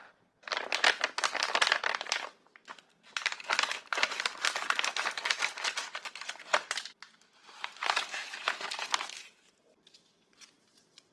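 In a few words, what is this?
plastic packaging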